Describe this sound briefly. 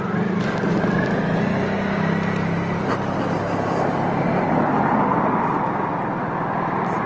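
Suzuki Burgman 650 maxi-scooter running, with road and wind noise.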